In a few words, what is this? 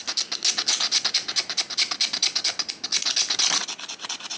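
stone scraping bone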